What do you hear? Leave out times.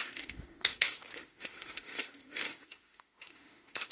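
Small wooden bead toy rattling and clicking as it is handled.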